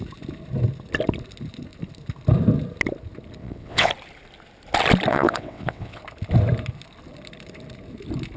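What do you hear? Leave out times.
Seawater sloshing and gurgling in irregular surges.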